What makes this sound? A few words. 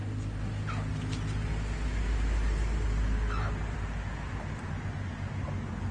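engine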